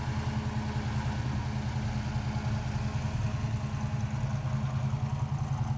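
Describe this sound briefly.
1968 Plymouth Barracuda's 416 cubic-inch Mopar V8, built with a Comp 274S camshaft, TTI headers, a TTI X-pipe and an open-element air cleaner, idling steadily with no revving. It is heard first from the front of the car.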